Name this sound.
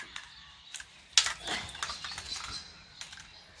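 spray can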